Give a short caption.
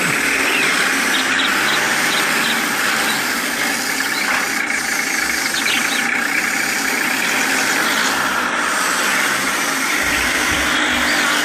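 A motorized miniature model tractor runs steadily as it pulls a loaded trailer through mud.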